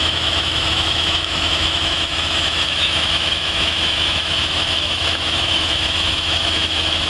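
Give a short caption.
Several portable sawmill engines running at once in a steady mechanical drone, with a constant high hiss over it.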